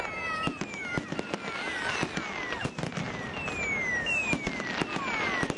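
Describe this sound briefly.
Fireworks display: a dense, continuous run of bangs and crackles from bursting shells, with a repeated series of short falling whistles.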